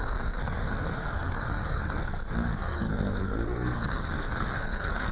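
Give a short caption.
Heavy storm surf breaking, a steady roar of crashing waves and whitewater.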